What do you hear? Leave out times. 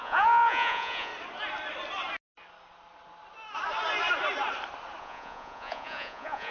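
Shouting voices on a football pitch.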